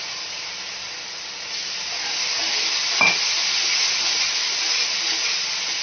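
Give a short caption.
Onion and spice masala sizzling in a metal karahi while a metal fork stirs it, with sharp clinks of the fork on the pan.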